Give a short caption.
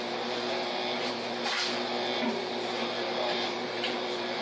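Steady low electrical appliance hum, with a few scattered knocks and clatters of kitchen handling.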